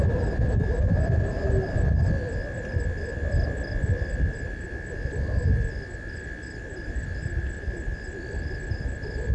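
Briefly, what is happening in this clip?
Night insects calling, a steady high whine with fast, even pulsing, over a louder low, uneven rumble that swells and fades.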